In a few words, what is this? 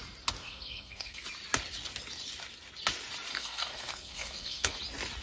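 outdoor ambience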